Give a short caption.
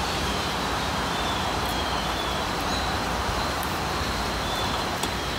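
Steady outdoor background noise with a faint high steady tone and repeated faint high chirps, plus a few light clicks.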